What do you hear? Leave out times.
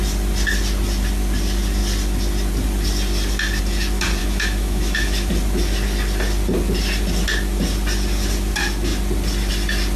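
Dry-erase marker squeaking and scratching on a whiteboard in short, irregular strokes as words are written, over a steady low hum.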